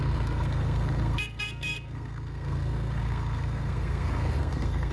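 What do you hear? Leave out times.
Suzuki GS150 motorcycle riding along with a steady engine and wind rumble.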